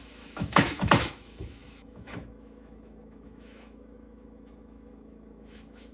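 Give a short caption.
Sharp wooden knocks and clacks as cedar boards are set down and shifted into place, in scattered groups of two or three.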